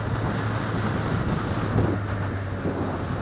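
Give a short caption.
Motorcycle engine running while the bike is ridden along a road.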